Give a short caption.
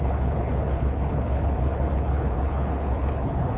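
Steady road noise heard from inside a moving vehicle's cab at motorway speed: engine and tyre rumble with a strong, deep low hum.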